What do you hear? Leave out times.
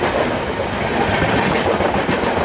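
Passenger coaches of an express train passing close by at high speed. The wheels clatter over the rail joints in a quick, uneven rhythm over a loud, steady rolling rumble that swells and dips as the coaches go by.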